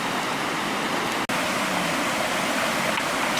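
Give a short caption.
Steady rush of running water.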